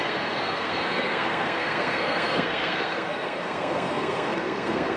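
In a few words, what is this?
wind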